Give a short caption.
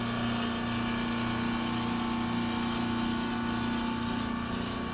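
2003 AirEase Concept 1000 heat pump outdoor unit running through a defrost cycle.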